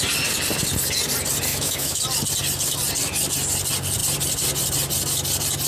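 A dull metal blade being sharpened by hand, with quick, evenly repeated rasping strokes.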